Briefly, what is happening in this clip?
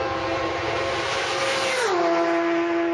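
A racing superbike passes at full speed: its engine holds a steady high note as it approaches.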